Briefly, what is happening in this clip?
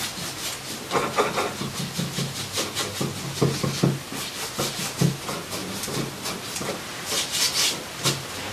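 Paintbrush scrubbing paint onto a stretched canvas in quick, short strokes, faint and scratchy, with louder clusters of strokes now and then.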